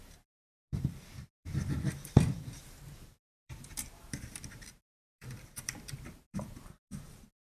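Light clicks and rustles of handling the stripped-down camera body and its loose circuit board, in short bursts with dead gaps between them and one sharp click about two and a half seconds in.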